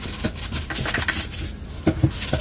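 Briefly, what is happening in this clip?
A brush scrubbing the housing of a Makita 5012B electric chainsaw.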